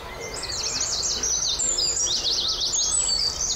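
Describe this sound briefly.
Dawn chorus of many songbirds singing at once.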